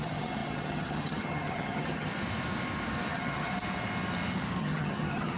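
Steady, faint drone of a distant engine. Two sharp clicks stand out, one about a second in and one about three and a half seconds in.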